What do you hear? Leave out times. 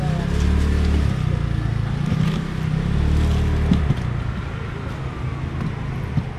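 Outdoor market ambience: indistinct voices with a steady low rumble, broken by a few short clicks and knocks.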